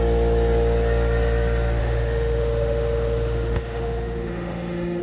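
Portable electric air compressor running steadily just after switching on, its motor and piston pump giving an even, many-toned hum, with a single sharp click about three and a half seconds in.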